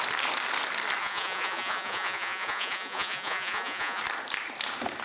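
Audience applauding, a dense steady clapping that starts at once and fades away near the end.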